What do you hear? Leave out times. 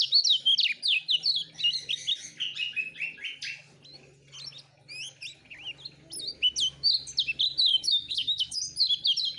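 Lemon-bellied white-eye (kecial kuning) singing in bursts of rapid, tightly packed high chirping notes.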